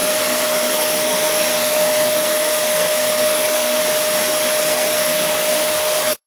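Vacuum cleaner running steadily through its hose and tip, sucking lint off a heat pump's mesh air filter, with an even rushing noise and a steady whine. It cuts in abruptly and cuts off sharply about a second before the end.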